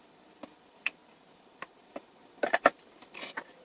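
Scattered light clicks and taps of a plastic blender jar and plastic cups being handled as a thick blueberry smoothie is poured out, with two louder knocks about two and a half seconds in.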